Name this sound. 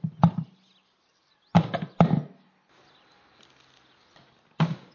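food in jar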